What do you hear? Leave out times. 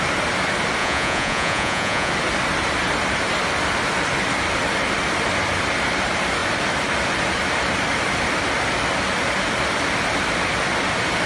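Steady, unchanging rushing noise of running machinery, with no knocks, rhythm or changes in pace.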